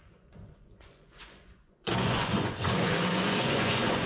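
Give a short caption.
Hands-on work noise from dropping a car's fuel tank.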